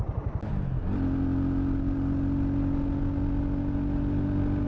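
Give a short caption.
RT250 motorcycle engine running hard at high revs under steady throttle at road speed.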